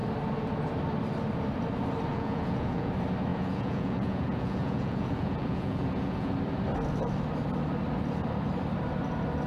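Cabin sound of a 1999 MAN NG312 articulated city bus: steady diesel engine drone and rumble, heard from inside the passenger compartment.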